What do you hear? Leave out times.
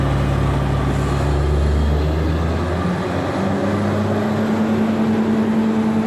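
Truck-mounted borewell drilling rig running: its engine and air compressor drone loudly and steadily as it drills.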